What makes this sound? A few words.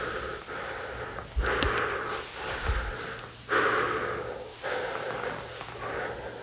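breathing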